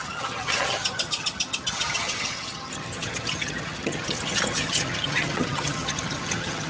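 Water splashing and trickling in a metal basin as hands wash ears of corn and leafy greens, with many small irregular splashes that grow busier about halfway through.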